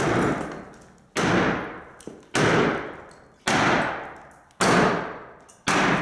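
Sledgehammer striking the base of a wooden wall post six times, about one heavy blow a second, each blow echoing and dying away before the next, knocking the post loose to take it out.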